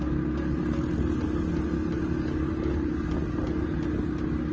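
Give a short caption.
ATV engine running at a steady pitch as the quad is ridden at an even speed.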